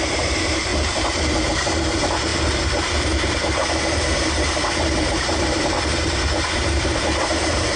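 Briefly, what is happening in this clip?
Bambu Lab A1 3D printer running a print: a steady whirring hum with a low rumble and many quick faint ticks as its motors move the print head and bed.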